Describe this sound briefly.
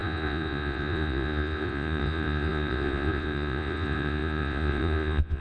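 DJI quadcopter's motors and propellers running with a steady high whine.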